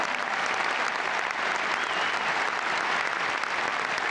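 Large arena crowd applauding: dense, steady clapping.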